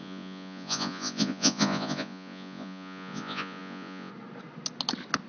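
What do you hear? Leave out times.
Keystrokes on a computer keyboard in several short runs of rapid taps, with pauses between them.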